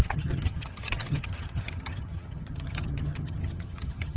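Hands handling model rocket motors and igniters, making many small sharp clicks and rattles. Several heavy low thumps on the microphone come in the first half second.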